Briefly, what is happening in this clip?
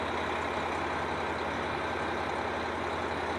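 JR Hokkaido KiHa 261 series diesel train idling at the platform, a steady engine hum.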